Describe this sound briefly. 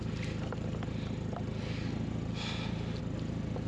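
Winch on a Tracker 4x4 pulling in its cable in two spells over the vehicle's steadily running engine, dragging the stuck vehicle sideways off a log in snow.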